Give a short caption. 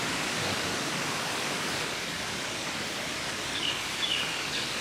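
Steady rural outdoor background noise.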